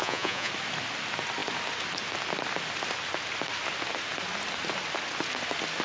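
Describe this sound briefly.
Light rain falling on forest leaves: a steady patter with frequent sharp, irregular drop ticks.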